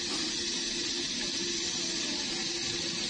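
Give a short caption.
Boneless chicken strips sizzling gently in oil in a cast-iron frying pan after their cooking water has boiled off, a steady soft hiss over a faint low hum.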